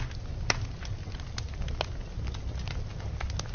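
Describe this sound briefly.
Wood fire burning, crackling and popping over a low steady rumble, with a few louder sharp pops.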